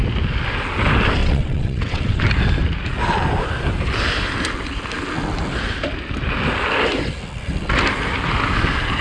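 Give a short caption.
Mountain bike tyres rolling fast over a packed dirt trail, mixed with wind buffeting the microphone.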